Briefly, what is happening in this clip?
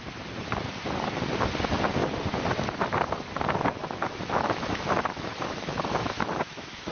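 Wind buffeting the camera microphone on a high balcony, a rushing noise that swells in gusts and flutters in short bursts, with the wash of surf breaking on the beach below underneath it.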